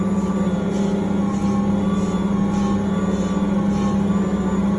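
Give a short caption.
Ankarsrum Original Assistant stand mixer running steadily, its motor turning the stainless steel bowl as the roller and scraper knead pizza dough.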